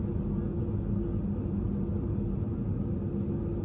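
Airbus A320 jet engines and rushing air heard from inside the cabin while climbing after takeoff: a loud, steady rumble with a constant low hum.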